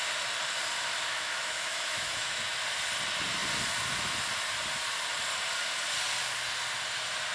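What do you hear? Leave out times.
New Holland T7.290 tractor, a six-cylinder diesel, running steadily under load while pulling a Horsch Serto 12 SC seed drill. The engine note is mixed with a steady hiss.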